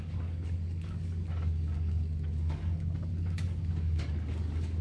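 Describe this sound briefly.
A steady low engine hum from site machinery, with scattered sharp clicks and knocks on top.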